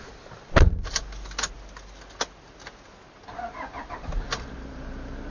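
Inside a Toyota's cabin: a heavy thump, then keys jingling and clicking as a key goes into the ignition, and about four and a half seconds in the engine starts and settles into a steady idle.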